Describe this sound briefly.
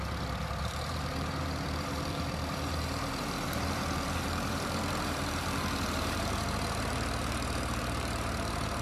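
Engines of two old farm tractors running under load as they pull against each other on chains.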